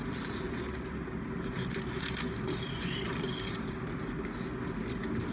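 Steady background hum and hiss of a room, with a couple of faint brief noises about two seconds in.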